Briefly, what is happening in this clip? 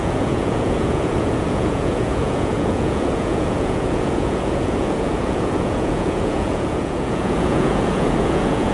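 Water thundering through a big weir on the River Thames.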